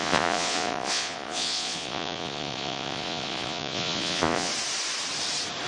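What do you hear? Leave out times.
Béché 30-ton counterblow hammer forging a hot workpiece.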